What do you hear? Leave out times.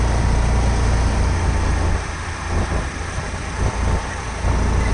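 Wind rumbling on the microphone over the steady hum of a small engine, heard from a moving motorbike.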